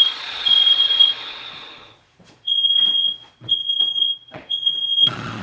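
Smoke detector going off: loud, high-pitched beeps about two-thirds of a second long, in the three-beep pattern of a smoke alarm. After the last beep, about four and a half seconds in, a steady noise with a low hum carries on.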